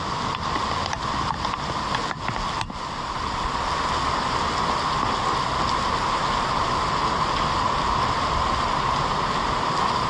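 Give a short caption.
Heavy rain falling steadily on pavement and trees.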